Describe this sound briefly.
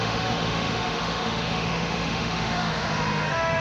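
Massey Ferguson tractor's diesel engine running hard and steady, hauling a trolley out of deep mud by a chain.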